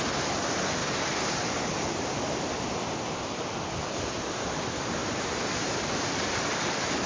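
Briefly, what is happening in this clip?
Ocean surf breaking and washing up a sandy beach.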